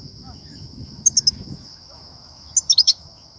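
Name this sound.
goldfinch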